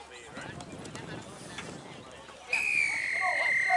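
Referee's whistle blown in one long, steady blast of about a second and a half, loudest at the very end, signalling the restart of play. Before it, spectators' voices chatter.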